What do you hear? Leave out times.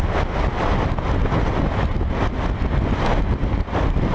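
A dump truck driving steadily at road speed, heard from a camera mounted above its cab: wind buffeting the microphone over the truck's engine and tyre noise.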